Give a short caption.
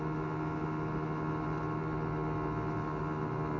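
Small 50cc Dax minibike's single-cylinder engine running at a steady cruising speed, a constant even drone.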